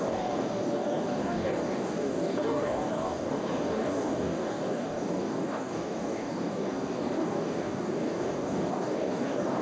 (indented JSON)
{
  "title": "대한민국 서울특별시 서초구 서초동 산141-4 - Daesung Buddhist Temple",
  "date": "2019-09-12 19:15:00",
  "description": "Daesung Buddhist Temple, monks practising scriptures\n대성사, 불경 연습",
  "latitude": "37.48",
  "longitude": "127.01",
  "altitude": "149",
  "timezone": "Asia/Seoul"
}